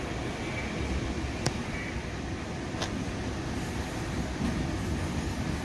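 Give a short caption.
Steady running noise of a commuter train heard from inside a passenger coach: wheels rolling on the rails.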